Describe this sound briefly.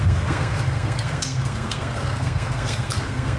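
A steady low engine-like rumble, with scattered short crisp crunches of bites and chewing of unripe green mango.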